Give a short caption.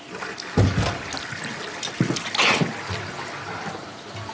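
A tap running steadily into a washbasin, with several louder splashes as water is scooped up in cupped hands and thrown onto a face.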